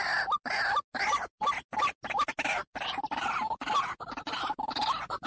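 White-breasted waterhen (ruak-ruak) calling: a long unbroken series of short, rough calls, about two a second, played as a trappers' lure call to draw waterhens in.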